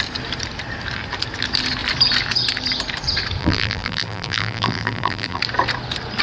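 Scattered small plastic clicks and rattles from handling the brush assembly of a Polaris Quattro P40 pool cleaner while a new brush is fitted and pulled through, with one dull knock about three and a half seconds in.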